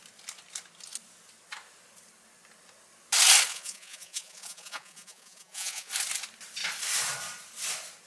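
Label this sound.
plastic bag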